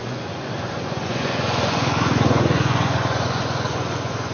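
A motor vehicle passing by: its engine and road noise swell from about half a second in, peak near the middle, and fade away again.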